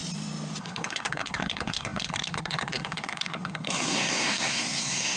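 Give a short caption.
Aerosol spray-paint can being shaken.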